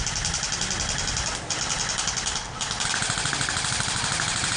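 Airsoft gun firing on full auto: a rapid, even rattle of shots in three long bursts, with brief pauses about one and a half seconds in and just under three seconds in.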